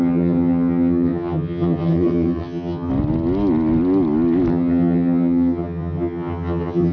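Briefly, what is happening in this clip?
A 2023 KTM 250 SX-F's single-cylinder four-stroke engine revving hard under riding, its pitch climbing and falling as the throttle opens and shuts.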